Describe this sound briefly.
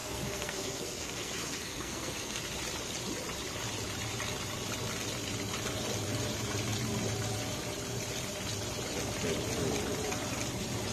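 Steady splashing of water from a tiered stone fountain falling into its pool.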